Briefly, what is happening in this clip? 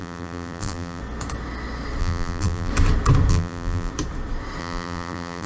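Computer keyboard typing with scattered sharp clicks.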